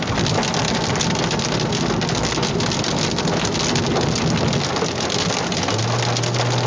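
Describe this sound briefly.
Heavy rain and hail pelting a car's roof and windshield: a dense, steady patter of countless small hits.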